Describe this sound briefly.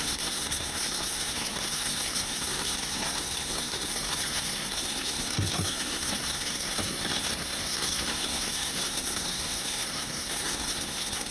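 Beaten eggs sizzling steadily in a hot cast-iron skillet, with a few light knocks.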